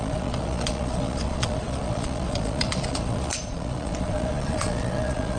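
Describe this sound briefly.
Small clicks and taps of a desktop computer's front USB and headphone-jack circuit board and its metal back plate being handled and fitted by hand.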